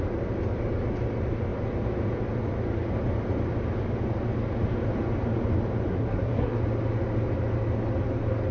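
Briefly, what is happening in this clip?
Steady engine drone and tyre noise heard inside a Daihatsu Gran Max cabin cruising at highway speed.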